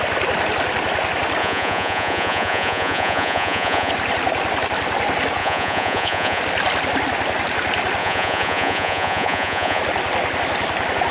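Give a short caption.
Shallow stream flowing over rocks, a steady rushing and babbling, with occasional light clicks.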